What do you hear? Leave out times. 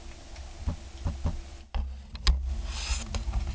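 Low rumbling and thumping of wind buffeting the camera microphone, with scattered small clicks and knocks of the camera being handled in a hunting blind.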